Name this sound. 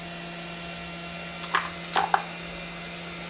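hum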